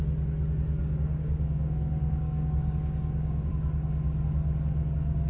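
A large ship's engine idling nearby, a deep steady hum that does not change.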